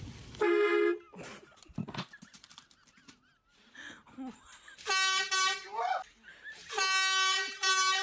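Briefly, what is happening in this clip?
Air horn blasts: one short, very loud blast.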